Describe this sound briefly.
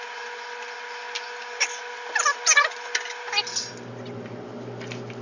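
Hand screwdriver working screws out of a gas water heater's metal burner access cover: scattered small metal clicks and taps over a steady hum.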